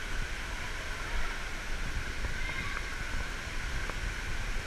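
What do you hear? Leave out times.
Steady hiss of indoor water park ambience, the wash of pools and spraying water echoing around a large tiled hall.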